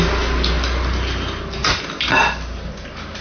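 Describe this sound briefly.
Metal fork picking at a cooked lobster's shell and clicking on the plate.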